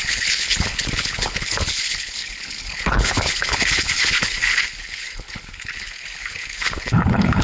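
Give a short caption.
Mountain bike ridden fast down a dirt trail, heard from a camera mounted on the bike: the chain and frame rattle and click over the bumps under tyre noise.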